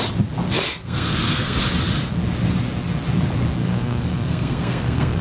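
Steady low hum and rumble from the courtroom microphone feed, with two short rustles about half a second and half a second in and a brief hiss around one and a half seconds in.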